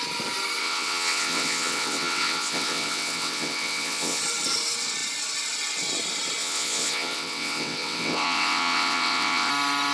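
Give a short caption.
Band saw cutting through thick pine blocks: the running motor and blade with a rough rasping as the blade chews through the wood.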